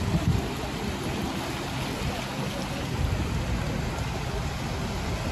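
Wind buffeting the microphone over small waves washing against a rocky shoreline, a steady rumbling rush with one brief thump on the microphone near the start.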